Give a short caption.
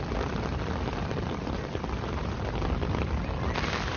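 Steady rain falling on a wet paved street, an even hiss.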